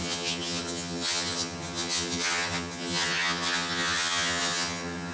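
A paper wrapping sleeve crinkling and rustling as it is unrolled by hand from a plant. There are a few sharp crackles about a second in and again shortly after, then a busier rustle before it settles.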